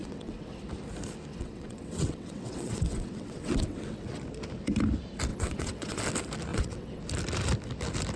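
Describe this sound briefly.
Black plastic mailer bag being handled and crinkled, with scattered sharp crackles and a few louder knocks as it is moved about.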